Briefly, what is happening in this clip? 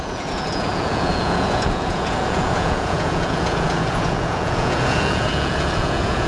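Nissan TD42 4.2-litre straight-six turbo-diesel with a T3/T4 turbo, heard right at the tip of its 3-inch exhaust with a single small muffler while driving.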